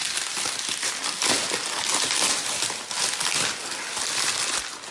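White plastic mailer envelope crinkling and crackling as it is pulled open by hand and its contents reached for, with a few louder crackles along the way.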